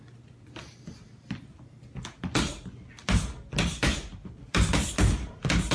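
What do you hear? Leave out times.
Boxing gloves thudding against a wall in a rapid, irregular series of punches and kicks.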